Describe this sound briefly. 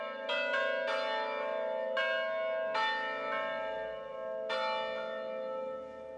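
Three-bell church peal tuned in A, cast by Angelo Bianchi in 1945, ringing a distesa: the bells swing full and are struck by their clappers, each strike ringing on over a steady hum.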